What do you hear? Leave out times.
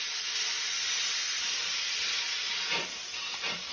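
LBSCR Stroudley Terrier 0-6-0 tank steam locomotive pulling away.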